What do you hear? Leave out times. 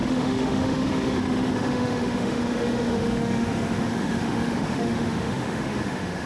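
Self-propelled potato harvester and tractor running while lifting potatoes: steady heavy engine noise with a hum whose pitch shifts a few times.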